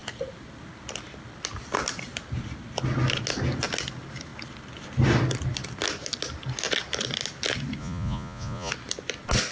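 Rustling, crinkling handling noise with scattered light clicks, and one sharp knock a little before the end.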